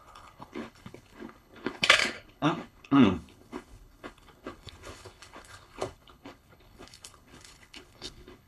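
A table knife scraping pâté from a small metal tin and spreading it, with light clinks and scrapes of metal, one sharper scrape about one and a half seconds in. Two short hums of a voice around two and a half seconds in.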